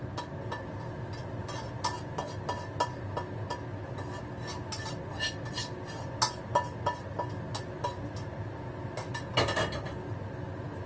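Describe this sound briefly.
A utensil scraping and tapping against a nonstick frying pan as a stir-fry is pushed out onto a plate.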